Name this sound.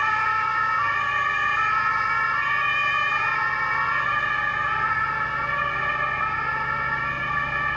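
siren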